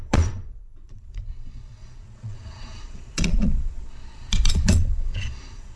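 Two last hammer blows on a screwdriver driving the oil seal and ball bearing out of an outboard's lower crankshaft end cap. After a short pause come loud metal clanks and clinks as the hammer is set down and a long screwdriver is worked inside the end cap.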